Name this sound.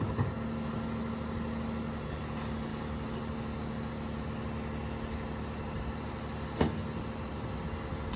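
garbage truck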